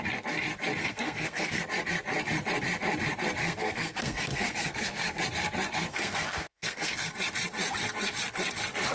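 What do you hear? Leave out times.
A cleaver chopping greens on a wooden cutting board: fast, even strokes of the blade against the wood, with three short breaks.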